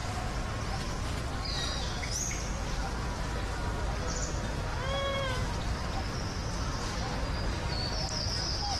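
Outdoor forest ambience with scattered high bird chirps, and one short call about four and a half seconds in that rises and then falls in pitch, a young long-tailed macaque's coo.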